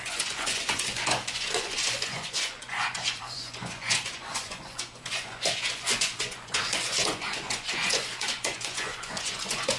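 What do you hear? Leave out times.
Two pugs and a fox terrier play-fighting, with dog vocal sounds and the scuffle of their bodies and paws going on unevenly throughout.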